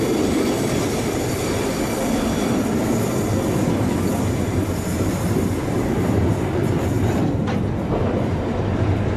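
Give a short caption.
Freight train of loaded flat wagons rolling past close by: steady rolling noise of steel wheels on rail, with a high, ringing wheel squeal throughout.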